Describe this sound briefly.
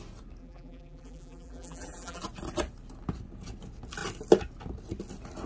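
Blue-and-gold macaw chewing and tearing at a cardboard box, with scattered crunches and rips.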